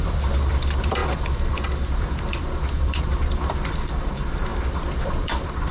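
Thick, wet tomato and refried-bean mixture scraped with a spatula out of a stainless steel bowl and plopped into aluminium foil pans, with a few sharp taps and clicks of the utensil against bowl and foil, the sharpest about five seconds in. A low steady hum runs underneath.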